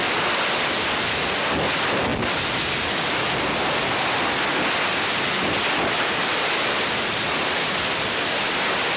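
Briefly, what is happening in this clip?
Loud, steady rush of freefall wind buffeting the microphone of a skydiver's head-mounted camera.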